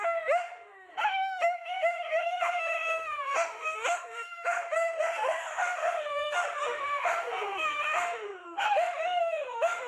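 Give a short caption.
Siberian huskies howling and yipping together, many short sliding calls overlapping one another with barely a break.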